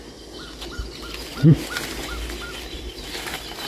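A bird calling: a quick series of short, high, repeated notes, about four a second, over a couple of seconds. A brief low sound stands out about halfway through.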